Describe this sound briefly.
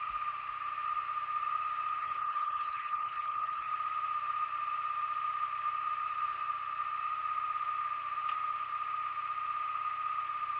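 Motorcycle engine idling steadily, with a steady high whine over a low hum.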